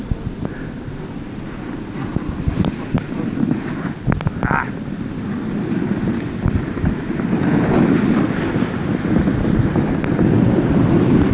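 Wind buffeting a phone microphone, a steady low rumble that swells a little toward the end, with a few sharp clicks of handling.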